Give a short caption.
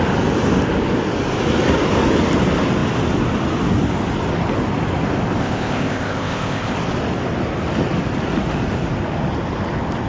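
Rough sea surf breaking and washing over a rocky shore in a steady rush, with wind buffeting the microphone.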